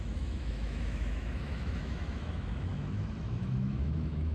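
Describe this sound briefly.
Street traffic on wet roads: the hiss and engine rumble of passing cars and buses, changing abruptly a few times.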